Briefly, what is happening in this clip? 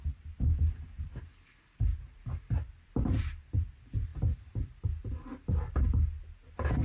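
Bar clamps and a small wooden box part knocking and clunking on a wooden workbench as the part is clamped up. The knocks are irregular and low, with a few sharper clicks.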